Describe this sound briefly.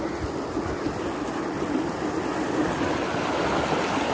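Irrigation channel water rushing and churning white around a pipe set in the channel, a steady splashing flow that grows gradually louder.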